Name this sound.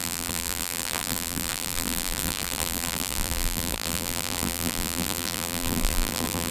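sizzling steak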